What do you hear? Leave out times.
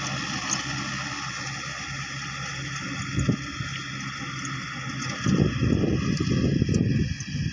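Yanmar diesel tractor engine running steadily under load while driving a rotary tiller through grassy soil, with the tiller churning the ground.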